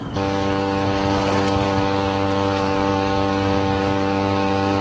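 A steady, unchanging hum with evenly spaced overtones sets in abruptly about half a second in. A few short bird chirps sound just before it.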